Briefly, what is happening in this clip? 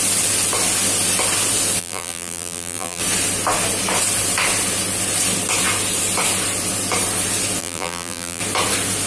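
Whole shrimp sizzling in garlic butter in a wok while a wooden spatula stirs and turns them, knocking and scraping against the pan.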